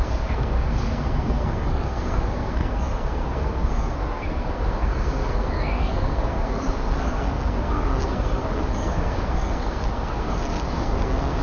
new jewish cemetary
flies in the trees of the cemetary Olšany. Not far from the grave of franz Kafka
8 June 2011, ~12:00